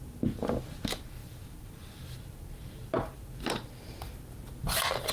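Rubber stamping at a craft table: a few soft knocks and taps as a clear acrylic stamp block is pressed onto cardstock and lifted off. Near the end comes a run of sharp plastic clicks and clatter as an ink pad case is picked up and handled.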